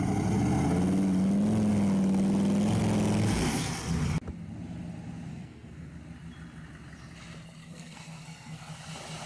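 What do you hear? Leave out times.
GMC Yukon's 6.5-litre turbo diesel V8 running at low revs as the truck crawls along. It is interrupted by a few short loud bursts.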